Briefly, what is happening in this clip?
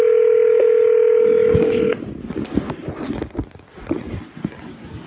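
Ringback tone of an outgoing phone call on speaker.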